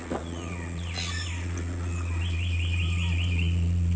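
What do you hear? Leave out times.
Wild birds chirping and calling.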